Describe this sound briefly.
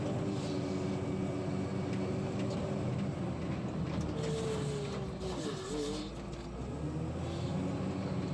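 W130 wheel loader's diesel engine running steadily under working load, heard from the cab as the bucket spreads gravel on a dirt road.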